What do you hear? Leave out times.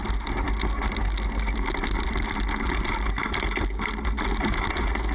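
Mountain bike ride on gravel forest trails heard through an action camera.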